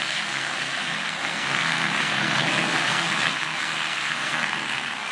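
A pack of KTM race motorcycles running hard through a bend, many engines sounding at once in a steady, loud mix.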